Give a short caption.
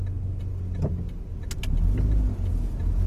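Car driving on the road, with a steady low engine and tyre rumble picked up by a car-mounted phone.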